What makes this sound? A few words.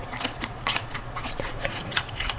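chewing shrimp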